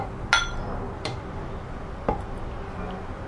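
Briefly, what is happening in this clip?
Metal ladle and porcelain spoon clinking against the clay pot and porcelain bowl as porridge is served.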